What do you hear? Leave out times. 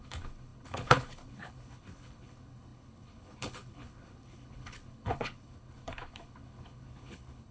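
Clicks and knocks of craft tools being handled: small metal cutting dies clicking as they are picked off a plastic cutting plate, and a die-cut machine being moved off the desk. The knocks are scattered.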